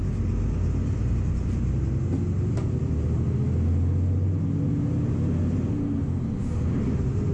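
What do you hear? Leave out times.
MWM 6.12 TCE six-cylinder turbodiesel of a VW 17.230 EOD bus running under way, heard from inside the cabin. Its pitch climbs as it pulls, holds steady.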